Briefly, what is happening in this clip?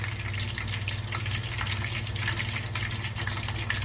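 Pork belly deep-frying in hot peanut oil: the oil bubbles and crackles steadily in a dense patter of small pops. A steady low hum runs underneath.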